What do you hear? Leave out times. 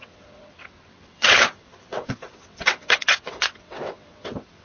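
Plastic robot-kit parts clicking, knocking and rattling as they are handled and fitted together, irregular small clicks with several louder clattering bursts.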